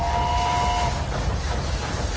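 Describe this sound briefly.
A train running with a steady rhythmic chugging.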